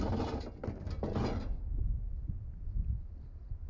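Scrap being loaded into a utility trailer: two short scraping, clattering noises in the first two seconds, then only a low steady rumble.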